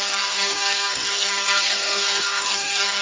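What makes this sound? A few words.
Tesla coil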